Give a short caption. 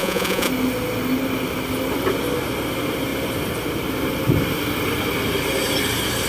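Kobelco SK200-8 Super X hydraulic excavator's diesel engine running steadily under digging load, with scraping and scattered sharp knocks from the bucket working soil and stones.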